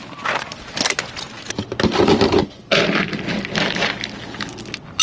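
A plastic scoop digging into a bin of dry dog kibble, the pellets rattling and crunching in irregular clicks. Near the end a loud, high ringing sound starts.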